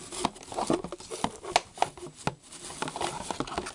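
Cardboard packaging and hard plastic toy parts being handled and tugged: irregular clicks, taps and rustles as a toy bathtub is worked loose from its box.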